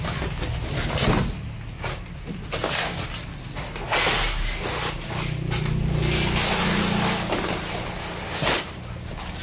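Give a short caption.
Scattered knocks, clicks and rustles of things being handled in a small room, irregular and widely spaced, over a faint low hum.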